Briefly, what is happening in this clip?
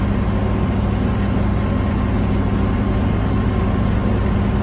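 Rotax 914 engine and propeller of a Bristell light aircraft droning steadily in the cockpit on final approach.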